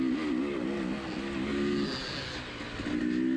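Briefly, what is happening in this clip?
Dirt bike engine revving under throttle, its pitch rising and falling as the rider works the throttle.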